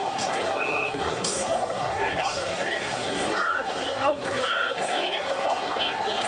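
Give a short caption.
Many voices at once in a large arena: spectators and coaches calling out and talking over one another around wrestling mats.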